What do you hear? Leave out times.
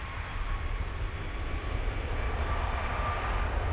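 Airbus A330 airliner's twin jet engines at high thrust on the runway: a deep rumble and broad roar.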